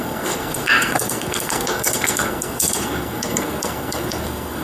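Handling of a motorcycle's throttle cable adjusters as their covers are peeled back: a short rustle about a second in, then a scatter of light clicks and clinks.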